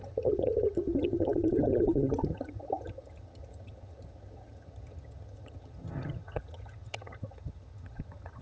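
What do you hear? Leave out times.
Underwater sound during a spearfishing ascent.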